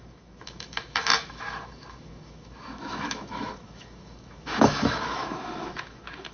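Porcelain teacup and teapot being handled and set down on a table: light clinks and knocks, with a louder knock and a short ring about four and a half seconds in.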